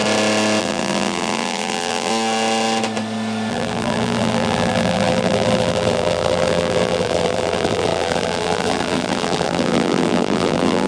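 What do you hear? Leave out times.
Tuned two-stroke Vespa scooter engine running hard on a roller dynamometer.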